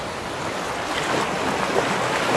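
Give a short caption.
Ocean surf: waves breaking and washing in a steady rushing hiss.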